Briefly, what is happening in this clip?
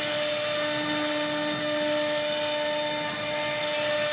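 Three-spindle CNC router cutting a board, its spindle giving a steady high whine over noise.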